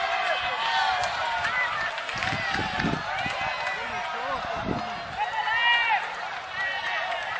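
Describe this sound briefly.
Spectators' voices calling and shouting at an amateur football match, including several high-pitched shouts.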